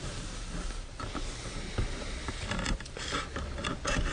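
Pliers working a metal umbrella rib against the nylon canopy: faint handling, scraping and rustling with a few sharp metallic clicks, the clearest about three and four seconds in.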